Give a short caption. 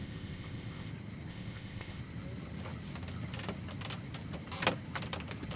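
Steady high-pitched chirring of night insects, crickets among them.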